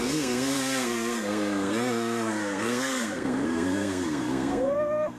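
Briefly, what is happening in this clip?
Two-stroke enduro dirt bike engine revving up and down repeatedly under throttle.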